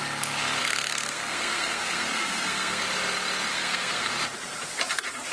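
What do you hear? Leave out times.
Supreme SP 3020TD MSN single-needle automatic pocket setter sewing machine running and stitching, a steady mechanical noise with a few sharp clicks.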